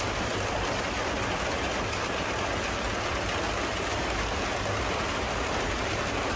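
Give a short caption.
Steady rain.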